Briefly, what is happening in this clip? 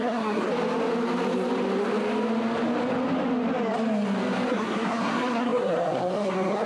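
IndyCar field's twin-turbocharged 2.2-litre V6 engines running hard past the fence. It is a loud, continuous sound of many overlapping engine notes, rising and falling in pitch as cars accelerate and go by.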